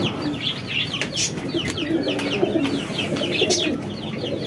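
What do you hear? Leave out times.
Pigeons cooing in low, wavering calls over a busy run of rapid, high-pitched bird chirps, with a few sharp clicks.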